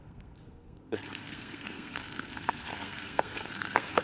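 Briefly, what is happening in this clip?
Pieces of farm duck sizzling in hot oil in a wide steel pan over a wood fire, stirred with a spatula, with scattered sharp clicks through the hiss.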